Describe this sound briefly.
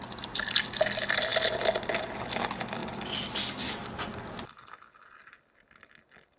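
Liquid being poured and splashing.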